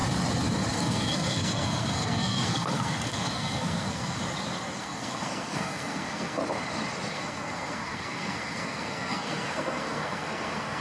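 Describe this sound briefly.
Steam-hauled passenger train's coaches rolling past at close range, their wheels clicking over the rail joints.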